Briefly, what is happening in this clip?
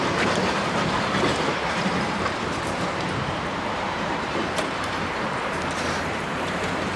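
Tram rolling along the track close by: a steady rumble of steel wheels on rails, broken by occasional sharp clacks.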